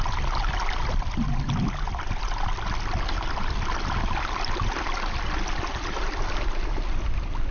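Small stream running and trickling over stones, a steady water noise, with a low rumble underneath.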